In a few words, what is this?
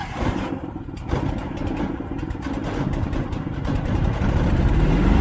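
welder generator engine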